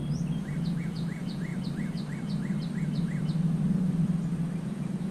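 A songbird singing a run of about ten quick, falling notes, roughly three a second, over a steady low background hum.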